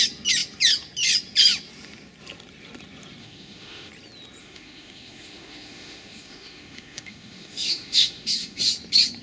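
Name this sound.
bird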